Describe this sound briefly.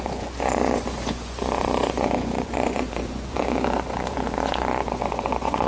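Young tabby kitten purring faintly and steadily, the purr rising and falling in regular pulses.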